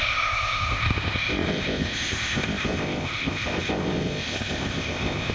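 Electric deep-drop reel's motor whining steadily as it winds line in under the load of a hooked swordfish, over low wind rumble on the microphone.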